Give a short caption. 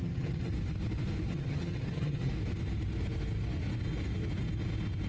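Steady, loud cabin noise inside a Boeing 777-300ER on final approach: the drone of its GE90 engines and the rush of air, heaviest in the low range, with a faint steady whine above it.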